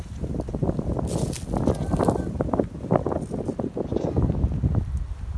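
Footsteps crunching through dry grass and brush on a slope, a quick irregular run of steps, with wind rumbling on the phone microphone.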